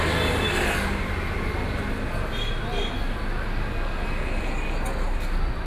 Shanghai, China - walking in the Street
walking in the Street, Binaural recording, Zoom H6+ Soundman OKM II